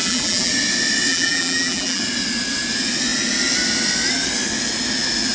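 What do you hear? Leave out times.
Tarantula X6 drone's propellers and motors whining as it flies overhead, the pitch rising and falling over and over as it manoeuvres and passes by.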